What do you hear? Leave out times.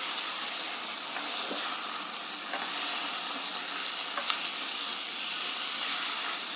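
Paneer, capsicum and onion sizzling in a hot ceramic-coated pan with cornflour slurry in it, stirred with a spatula: a steady frying hiss.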